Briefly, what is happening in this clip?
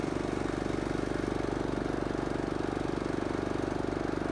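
Riding lawn mower's small single engine running steadily while the mower is driven, with no cutting deck fitted.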